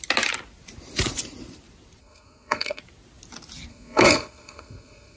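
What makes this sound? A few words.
tool handling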